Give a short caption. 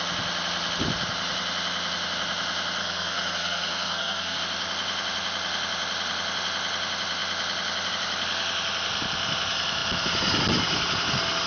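Fire department brush truck's engine idling steadily.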